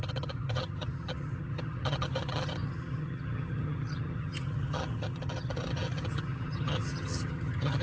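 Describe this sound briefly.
Freight train with EMD diesel locomotives passing close by: a steady low engine drone and repeated wheel clicks over the rail joints.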